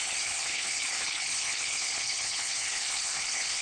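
Chicken 65 pieces deep-frying in well-heated oil in a kadai: a steady, even sizzle of bubbling oil.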